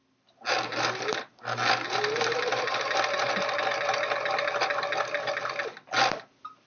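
Domestic sewing machine stitching in short runs while chain-piecing half-square triangles: a brief run, then a longer run with the motor's whine rising as it speeds up and then holding steady, then a last short run. A sharp click comes between the first two runs and another at the end of the last.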